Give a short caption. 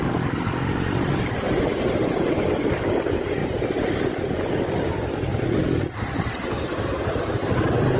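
Honda scooter's engine and tyre noise from the rider's seat while riding.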